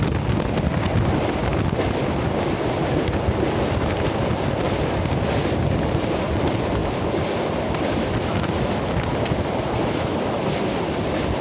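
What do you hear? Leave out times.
Steady, loud rush of wind buffeting the microphone out of a moving train's window. It is mixed with the running noise of the train as it crosses a steel truss bridge.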